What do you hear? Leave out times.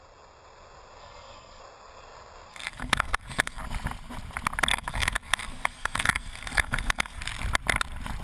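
Firemove 120 windsurf board planing fast over chop: the hull slaps rapidly on the water under a steady rush of spray and wind on the camera housing.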